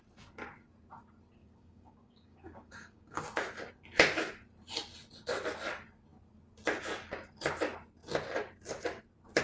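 Knife slicing a jalapeño pepper on a plastic cutting board: a run of about a dozen short cutting strokes, starting about three and a half seconds in and coming roughly every half second.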